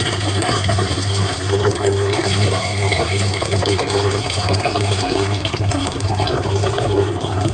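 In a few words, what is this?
liquid pouring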